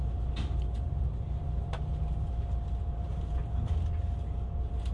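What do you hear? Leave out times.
Inside a Siemens S-103 (Velaro E) high-speed train coach: a steady low rumble with a thin steady whine, and scattered light clicks and rattles.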